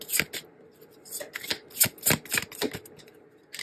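Tarot card deck being shuffled by hand: an irregular run of quick card slaps and flicks, pausing briefly about a second in and again near the end.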